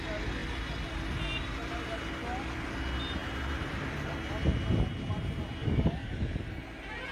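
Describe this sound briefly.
Heavy vehicle engines running and roadway traffic, a steady low rumble with a constant hum, under background chatter of bystanders' voices.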